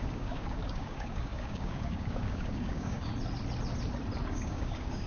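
A small stream trickling faintly, with a small bird singing a repeated high two-note phrase and a short quick trill near the middle.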